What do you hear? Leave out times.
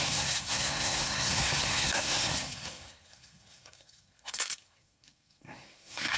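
Plastic bags crinkling and rustling as gloved hands rummage through a bag of items.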